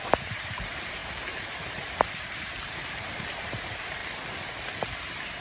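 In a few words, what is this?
ambience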